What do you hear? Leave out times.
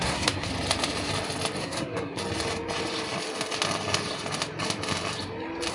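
Stick arc welding: the electrode's arc crackling and sputtering in quick, irregular pops as metal bars are welded together.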